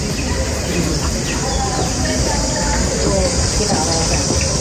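Steady, high-pitched chorus of insects that runs without a break, with faint voices underneath.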